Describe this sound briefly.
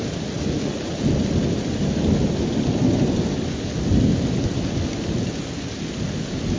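Steady rain hiss.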